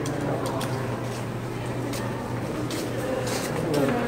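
Indoor gallery room tone: a steady low hum with faint, indistinct voices and scattered light clicks of footsteps on a hard floor.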